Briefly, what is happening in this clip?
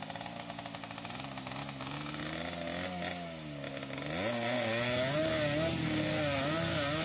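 Dirt bike engine revving up and down in repeated swells as it is ridden through a rocky stream, with rushing water and splashing underneath.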